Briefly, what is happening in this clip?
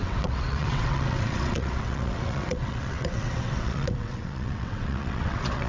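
A long fish-cutting knife chops through fish onto a wooden block, giving irregular sharp knocks, over a steady low rumble of vehicle traffic.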